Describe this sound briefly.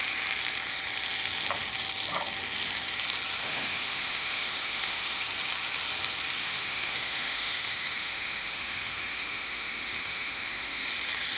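Skinless chicken breasts sizzling steadily in melted butter in a skillet as they brown, with an occasional small pop.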